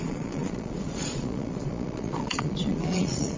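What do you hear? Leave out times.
A phone being handled and set down.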